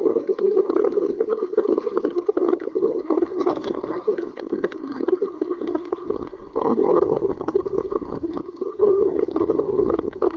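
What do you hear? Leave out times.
Underwater water noise around a camera filming underwater: a steady gurgling, bubbling sound with fine crackle.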